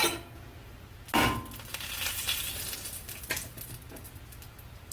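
A single sharp clink of kitchenware with a short ring about a second in, then a faint sizzle of butter browning in a hot skillet, with a light tap partway through.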